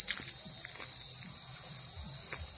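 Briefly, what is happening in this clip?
Steady, high-pitched chorus of insects chirring without a break, with a few faint scattered knocks beneath it.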